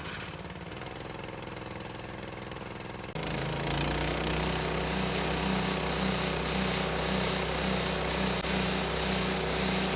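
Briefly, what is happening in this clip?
A 7.5 hp single-cylinder petrol engine drives a belt-driven chopper/hammer mill. It idles with even, rapid firing.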